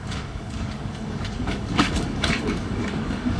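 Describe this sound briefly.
Tramway du Mont Blanc electric rack-railway train approaching along the track.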